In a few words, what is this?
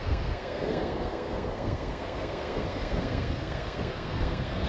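surf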